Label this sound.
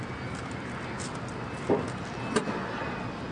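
diesel engine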